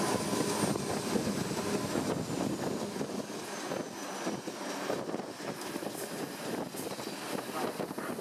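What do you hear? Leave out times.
ČD class 742 'Kocour' diesel locomotive's turbocharged six-cylinder engine working hard under load.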